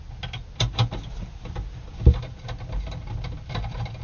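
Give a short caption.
Scattered clicks, knocks and rattles of hands handling small parts and tools.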